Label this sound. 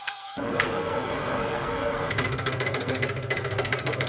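wood lathe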